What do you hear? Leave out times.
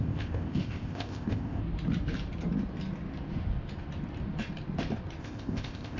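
Utility knife cutting the packing tape on a cardboard box.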